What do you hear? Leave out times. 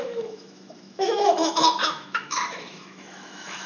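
Laughter.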